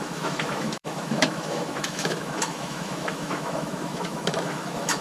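Sailboat cabin background: a steady hiss with scattered small clicks and creaks. It breaks off for an instant about a second in.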